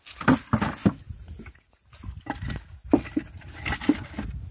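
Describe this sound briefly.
Split birch firewood knocking and clunking as pieces are handled and set into a mesh bag inside a plastic bucket: a busy run of knocks.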